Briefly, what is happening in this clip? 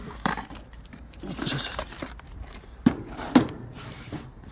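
Tools and cloth being rummaged through and handled in a plastic basket: irregular rustling and scraping.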